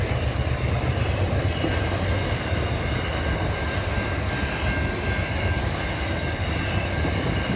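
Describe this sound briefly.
A freight train's wagons roll past at speed with a steady rumble of wheels on rail.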